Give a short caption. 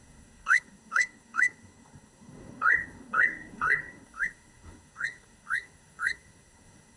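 Cockatiel chirping.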